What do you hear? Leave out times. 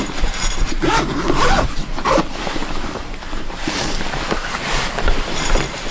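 A zipper being pulled in a run of short rasping strokes, with fabric rustling.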